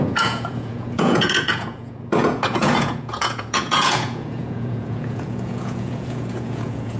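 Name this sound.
kitchen utensils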